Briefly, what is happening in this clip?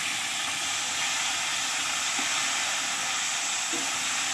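Hilsa fish heads frying in hot oil in a metal karai, a steady sizzle.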